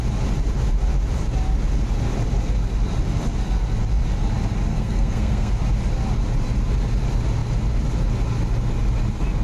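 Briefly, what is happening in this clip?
Inside a car's cabin while driving: a steady deep rumble of engine and road noise, the engine note drifting slowly up and down.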